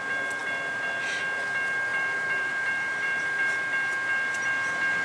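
Steady high ringing of several tones held together from an approaching train, as the rails sing ahead of it or its horn sounds far off.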